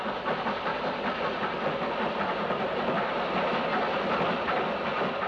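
Steam train running along the line, with a fast, steady clatter of wheels on the rails.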